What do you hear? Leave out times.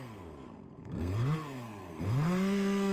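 Ported Neotec NH843 two-stroke chainsaw (a Husqvarna 543XP clone with its base gasket deleted) idling.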